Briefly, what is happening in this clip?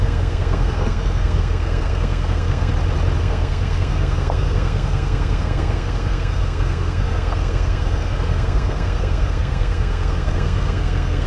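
Truck driving slowly on a dirt forest road: a steady low engine and road rumble.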